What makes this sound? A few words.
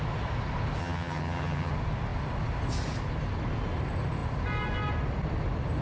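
traffic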